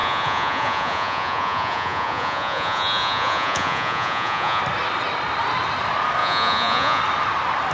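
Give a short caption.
Volleyball hall ambience: a crowd of voices chattering and calling in a large, echoing hall, with ball contacts from the rally on court.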